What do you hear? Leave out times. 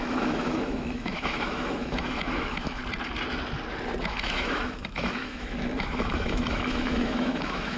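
A mountain bike riding fast down a rocky dirt trail: the tyres roll and crunch over loose rock while the bike rattles.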